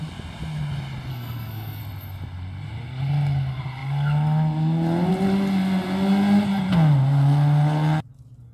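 First-generation Volkswagen Golf rally car driven hard on a stage: its engine note dips, then climbs steadily under full acceleration and drops with an upshift about seven seconds in. The sound cuts off abruptly near the end, leaving a faint distant engine.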